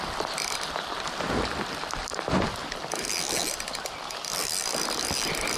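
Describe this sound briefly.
Spinning fishing reel being cranked on a retrieve: a light mechanical whirring with small clicks from the handle and gears.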